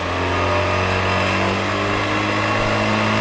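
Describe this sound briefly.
Home-built 48-volt electric motor on a converted 35 hp Evinrude outboard spinning up out of gear. Its motor hum rises slowly in pitch and grows steadily louder as the current is turned up.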